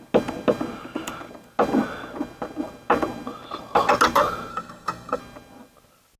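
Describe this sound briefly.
Dobinsons snorkel head being pushed and worked onto the top of the snorkel body: a series of irregular plastic knocks and clicks.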